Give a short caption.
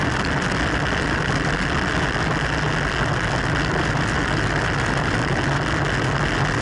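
Steady rushing wind and road noise on the microphone of a camera riding along on a bicycle at race speed.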